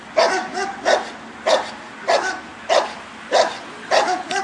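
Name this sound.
dog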